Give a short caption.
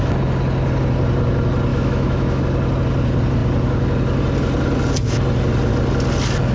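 Organic waste shredder's motor running steadily with a low hum, its pitch shifting slightly a few times.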